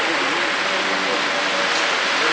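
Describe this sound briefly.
A stand-up jet ski's engine heard from a distance, its pitch rising and falling with the throttle, under a steady hiss of wind and water spray.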